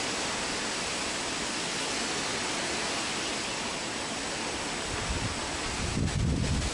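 Steady outdoor rushing hiss with no distinct calls. A few low rumbling buffets, like wind on the microphone, come about five and a half to six and a half seconds in, and a short click comes near the end.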